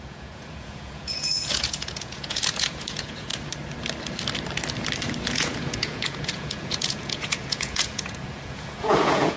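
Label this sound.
packing machine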